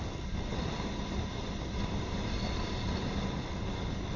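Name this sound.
motorcycle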